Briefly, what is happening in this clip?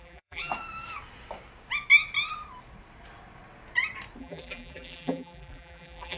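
Cats meowing.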